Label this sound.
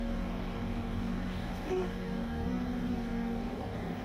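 3D printer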